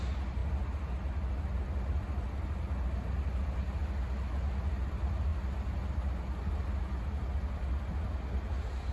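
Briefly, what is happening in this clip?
Steady low engine rumble.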